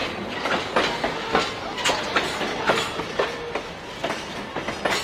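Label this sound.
train wheels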